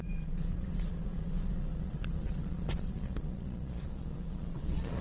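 Mercedes-Benz city bus's diesel engine running steadily, a low hum heard from inside the bus near the front. There is a knock right at the start, and a short rise of hissing noise just before the end.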